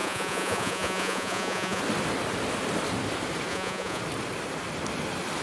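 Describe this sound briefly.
Ocean surf washing over a rocky shoreline, a steady rushing noise, with wind on the microphone.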